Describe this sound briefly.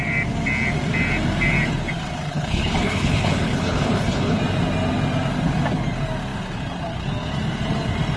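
JCB backhoe loader's diesel engine running steadily as it works, its pitch rising and falling slowly.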